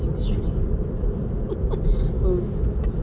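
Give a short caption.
Steady low road and tyre rumble inside a moving Tesla's cabin, with a few faint knocks.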